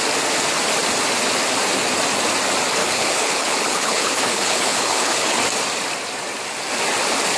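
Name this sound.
stream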